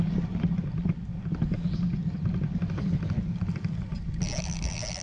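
Fishing reel being wound in while a hooked fish is played, a steady low whirr with handling noise on the rod. About a second before the end a higher, fast ratcheting sound from the reel joins in.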